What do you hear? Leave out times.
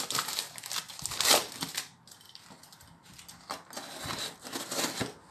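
Packing tape and cardboard of a shipping box being cut and torn open with a small axe blade: irregular scraping, crinkling and tearing, with a few sharp knocks.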